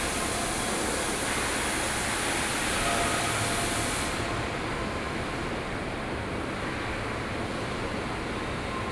富岡機廠, Yangmei City - In the railway factory
In the railway factory
Taoyuan County, Taiwan, August 2014